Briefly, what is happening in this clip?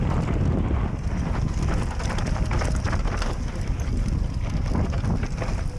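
Mountain bike descending a loose, rocky trail at speed: a steady rumble of wind buffeting the microphone, with tyres crunching over stones and frequent clattering knocks from the bike.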